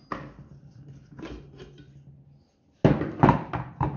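Clatter of a Silvercrest Monsieur Cuisine Edition Plus kitchen machine being opened after kneading: its plastic lid is unlocked and lifted off and its stainless steel mixing bowl is handled. The sound is a quick run of knocks and clicks, loudest about three seconds in. A low steady hum stops about two and a half seconds in.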